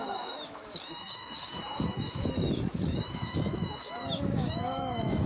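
A dolphin at the surface making a series of high-pitched squealing whistles, each about a second long and held at one pitch before dipping at the end. People shout and water splashes underneath.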